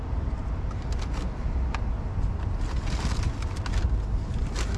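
Steady low outdoor rumble with scattered short crackles and clicks, most of them in the second half.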